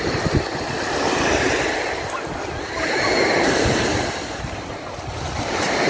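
Sea waves washing onto a beach, swelling and fading three times, with wind rumbling on the microphone.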